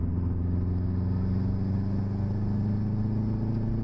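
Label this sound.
car engine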